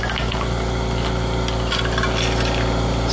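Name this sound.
water bottle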